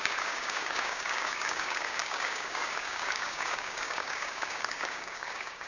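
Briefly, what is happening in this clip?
Audience applauding, many hands clapping together.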